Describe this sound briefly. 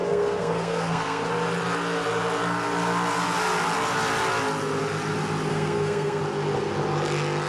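Jet sprint boat engine running hard at race speed through the turns of the course, its pitch stepping up and down as the throttle changes, over a steady hiss of water spray.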